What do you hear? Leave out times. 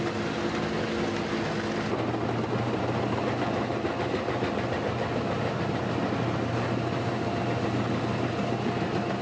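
Albach Diamant 2000 self-propelled wood chipper running under load, its engine working steadily while a whole tree trunk is pulled through the feed rollers and chipped.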